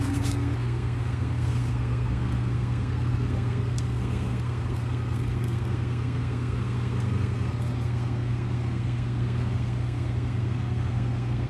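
Steady low hum of a running kitchen appliance, with a few faint clicks as food is placed with chopsticks and a seasoning shaker is tipped. The hum stops abruptly near the end.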